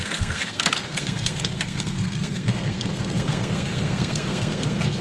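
Falling snow pattering steadily, a dense run of fine ticks on the surroundings, over a low steady hum.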